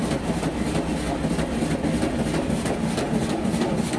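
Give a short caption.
Roll die-cutting machine running in production, feeding a paper web and die-cutting paper-cup blanks with a fast, even, rhythmic clatter of press strokes over a steady motor hum.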